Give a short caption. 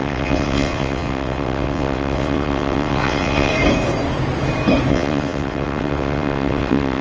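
Freight train of autorack cars rolling past, wheels clacking over rail joints with a steady rumble and scattered brief sharp knocks.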